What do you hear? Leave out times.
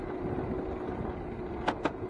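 DIY electric railcart rolling on old, rusty rail track.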